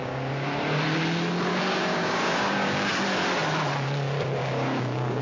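Lancia Delta HF Integrale rally car under hard acceleration, its turbocharged four-cylinder engine rising in pitch as it approaches, then dropping in steps as it passes. The sound cuts off abruptly near the end.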